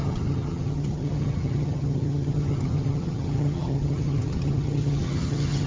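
Steady low hum, with a few faint soft clicks and rubbing sounds as a forearm works deep-tissue massage into an oiled upper back.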